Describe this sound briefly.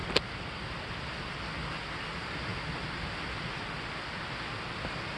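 Steady hiss of wind and rain as a thunderstorm front moves in.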